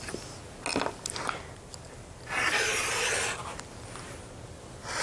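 Rotary cutter blade rolling along an acrylic ruler and crunching through folded cotton fabric on a cutting mat, in two cutting strokes of about a second each. A couple of sharp clicks come before them, about a second in.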